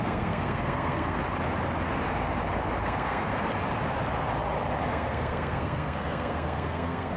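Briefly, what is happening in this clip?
Road traffic passing.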